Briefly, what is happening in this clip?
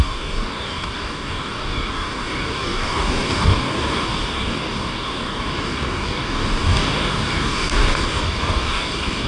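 Steady rushing of whitewater rapids close to the kayak, with water splashing over the camera. A few sharp thumps cut through it.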